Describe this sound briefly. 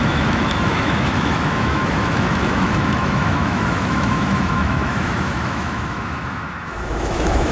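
HO-scale model passenger train rolling along the track, with a steady clattering rattle of wheels on rail.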